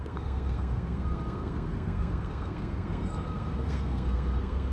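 A garbage truck's reversing alarm giving faint, repeated beeps about once a second over a steady low rumble of the truck and street.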